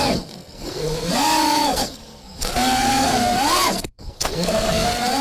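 Crusader GT2 quadcopter's motors and propellers whining. The pitch rises and falls in bursts as the throttle is punched, and drops away briefly several times when the throttle is chopped.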